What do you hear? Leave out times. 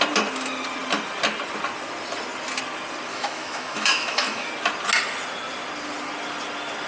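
Sharp, irregular metallic clicks of hand tools at work, about ten in all.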